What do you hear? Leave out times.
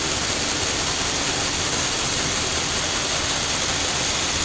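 Lego Technic electric motors and plastic gear trains running as the model's mechanism tilts and lifts two die-cast cars. A few light clicks come first.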